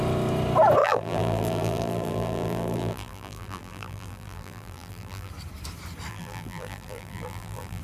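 Polaris side-by-side utility vehicle's engine running, with one loud, short cry from a dog about a second in. Just after three seconds in the engine sound stops abruptly, leaving quieter dog panting and soft whining, repeated every fraction of a second.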